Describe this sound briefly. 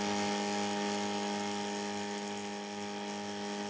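Homemade end mill with two APMT carbide inserts milling a shoulder in cold-rolled steel on an old milling machine: a steady, loud, multi-toned whine over the spindle's low hum.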